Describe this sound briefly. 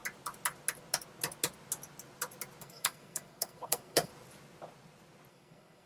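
Computer keyboard being typed on.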